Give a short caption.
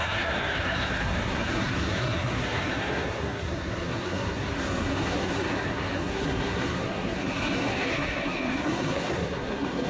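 Amtrak Auto Train locomotive horn sounding several short blasts.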